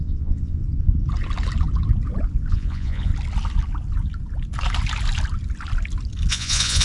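Water splashing in short bursts as a hooked walleye is played to the side of the boat, the loudest splashing near the end, over a steady low rumble.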